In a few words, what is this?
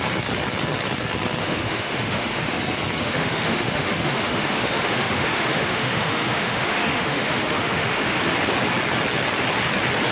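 chainsaw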